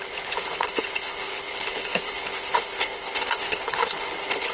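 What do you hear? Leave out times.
Sparse small clicks and taps of hand tools and component leads being handled while soldering inside a tube-equipment chassis.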